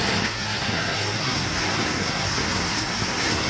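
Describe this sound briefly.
Sawmill log-carriage and headrig machinery running steadily, a loud continuous mechanical noise with a steady motor hum.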